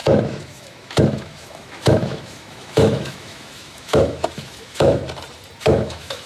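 Fufu being pounded: a wooden pestle striking boiled cassava and plantain in a wooden mortar. Seven dull thuds come in a steady rhythm, a little under one a second.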